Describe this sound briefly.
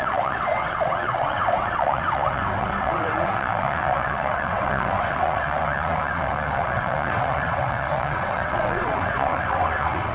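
Fire engine siren in a fast yelp.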